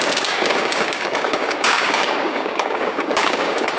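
Fireworks going off: a dense, unbroken barrage of bangs and crackling, the loudest bang about two seconds in.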